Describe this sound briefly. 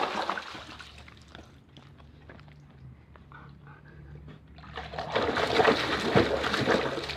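A Siberian husky pawing and splashing water in a small, shallow plastic tub, in three bouts of splashing with quieter pauses between.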